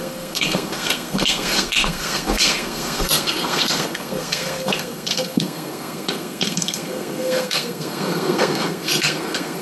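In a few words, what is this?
hand tools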